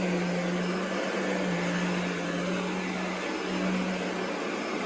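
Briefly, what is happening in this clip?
Two sharp clicks.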